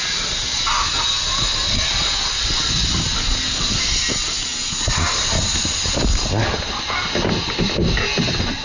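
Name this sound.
car door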